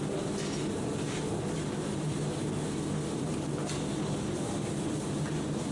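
Whiteboard eraser rubbing across a whiteboard, wiping it clean, with a few faint brief scuffs. A steady low hum runs underneath.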